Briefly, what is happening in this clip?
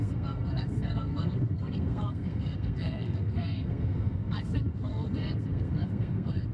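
Steady low rumble of road and engine noise inside a moving car's cabin, with a woman talking over it.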